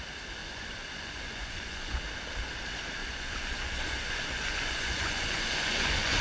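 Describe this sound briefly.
River water rushing around a whitewater kayak, with a low rumble of water and wind on the microphone.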